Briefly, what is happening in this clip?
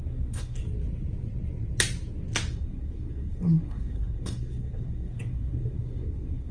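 Boiled shellfish shells snapping and cracking as they are broken open by hand: a string of sharp, brief cracks.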